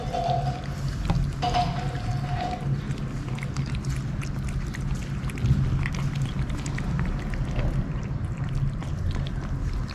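Kittens and cats eating wet cat food from shared dishes: a run of small wet clicks from chewing and lapping, with two short thin tones in the first three seconds.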